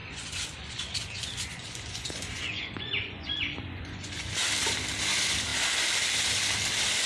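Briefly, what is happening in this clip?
Dry fallen leaves crunching and rustling in bursts under a small child's hands and feet as he crawls and stands in a leaf pile.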